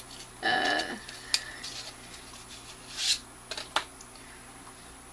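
Handling of a gel eyeliner pencil: scattered small clicks of its cap and barrel, a short pitched sound about half a second in, and a brief rub about two and a half seconds in as the tip is drawn across skin.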